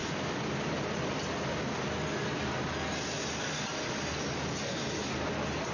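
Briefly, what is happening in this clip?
Steady machine rumble and hiss of a rotary milking parlour running, with the hiss swelling now and then.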